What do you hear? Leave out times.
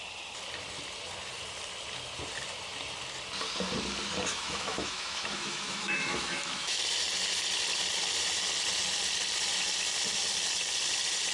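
Beef liver sizzling as it fries in hot fat.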